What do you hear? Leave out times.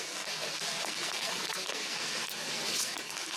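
Rain falling on the forest canopy: a steady hiss with irregular drips and taps on leaves.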